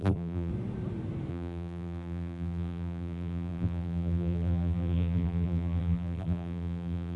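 Steady low outdoor rumble with faint, indistinct voices in the background, and one sharp click a little under half a second in.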